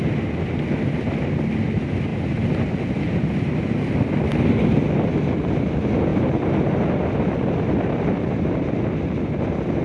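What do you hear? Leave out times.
Wind rumbling on the microphone over the steady drone of a fiberglass speedboat's engines and rushing water from its wake.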